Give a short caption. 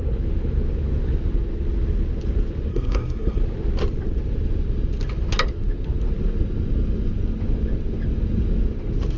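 BMW M57D30 straight-six turbodiesel in a Nissan Patrol running at steady low revs while crawling off-road.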